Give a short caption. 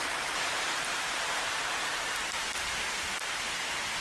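Steady rushing outdoor background noise, with scattered short sharp clicks of a knife picking meat out of a cooked land crab's shell.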